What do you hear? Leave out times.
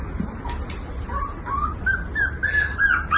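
Dachshund puppy whimpering.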